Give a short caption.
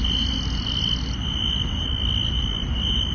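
Crickets and other night grass insects chirping: one steady pulsing chirp holds throughout, while higher trills come and go above it over a low rumble.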